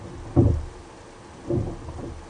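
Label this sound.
kayak hull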